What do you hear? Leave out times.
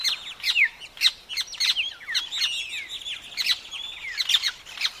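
Busy wetland bird chorus: many birds calling at once in quick, overlapping notes, with ibis calls standing out among them. The calling thins briefly a few times before picking up again.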